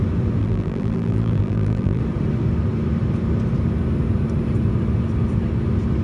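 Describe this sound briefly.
Steady cabin noise inside a Sukhoi Superjet 100 airliner during descent: the low rumble of its SaM146 turbofan engines and the airflow, with a steady low hum running through it.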